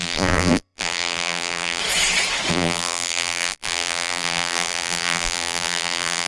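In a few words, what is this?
frying meat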